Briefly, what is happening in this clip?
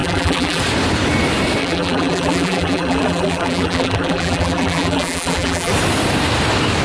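Freight train of flatcars loaded with long welded rail rolling past: steady noise of steel wheels on the rails, with brief high-pitched squeaks now and then.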